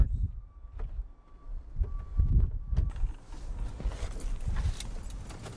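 Getting into a car: keys jangling and things being handled, with a few faint short beeps, then the car door shutting with one loud thump at the very end.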